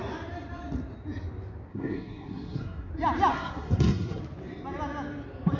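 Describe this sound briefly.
Footballers shouting and calling to each other during play.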